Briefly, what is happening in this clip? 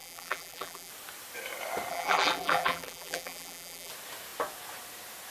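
Metal knocks and clanks as a small air-cooled engine block is handled and turned over on a steel press table.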